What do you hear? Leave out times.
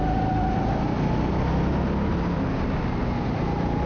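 Go-kart engine running, its pitch rising and falling again and again as the throttle is opened and closed, over a steady loud rushing noise.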